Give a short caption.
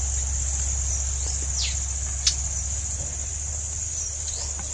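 Steady high-pitched insect drone with a handful of short, downward-sliding bird calls scattered through the first two-thirds, over a low steady rumble.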